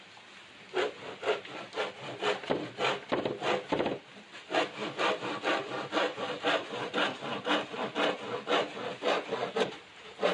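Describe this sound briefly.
Hand saw cutting through a thin wooden board in quick back-and-forth strokes, a rasping sound with a few short pauses.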